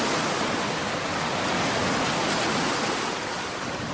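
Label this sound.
wind and water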